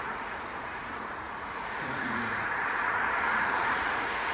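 Road traffic noise: a vehicle going by, its tyre and engine noise slowly building, with a short low tone about two seconds in.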